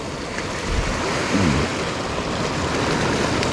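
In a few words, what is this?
surf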